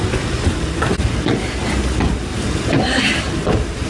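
A person doing bodyweight interval exercises: their movement makes sharp, regular thuds about every three-quarters of a second, over a steady low rumble.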